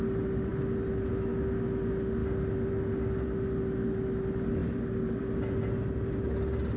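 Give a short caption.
Compact tracked excavator running and working, heard from the operator's seat: a loud, steady engine rumble with a steady whine over it.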